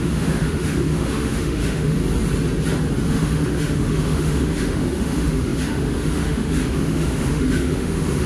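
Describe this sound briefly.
Motor-driven drum roaster for black chickpeas running steadily: a continuous mechanical hum and rumble, with a fine rattle of the chickpeas tumbling inside the drum.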